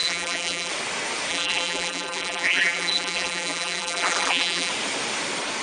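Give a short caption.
Forest ambience.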